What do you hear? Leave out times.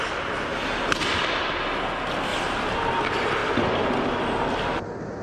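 Recreational ice hockey play.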